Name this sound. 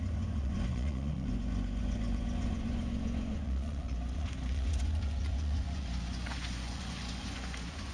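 car engine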